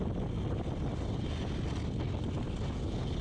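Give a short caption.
Wind rushing over a moving action camera's microphone during a fast descent on snow skates, mixed with the scraping hiss of the skates carving the snow.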